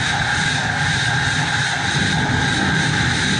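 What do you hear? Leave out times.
Kitchen-fire extinguisher training simulator giving a loud, steady hissing rush with a high whine through it, as the projected fire is fought with a training extinguisher.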